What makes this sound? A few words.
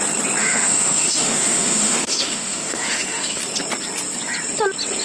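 insects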